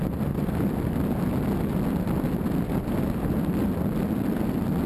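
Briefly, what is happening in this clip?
Car driving along at steady speed: a continuous low rumble of engine, tyre and road noise mixed with wind on the microphone.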